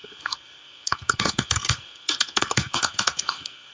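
Typing on a computer keyboard: two quick runs of keystrokes about a second each, with a short pause between them, after a couple of faint clicks.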